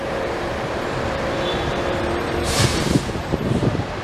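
Road traffic: a steady hum of passing vehicles, with a short hiss about three quarters of the way through.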